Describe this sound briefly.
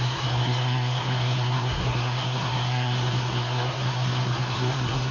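Milwaukee Sawzall reciprocating saw running steadily without a break as it cuts through a steel mounting bracket that is at least half an inch thick by the owner's reckoning.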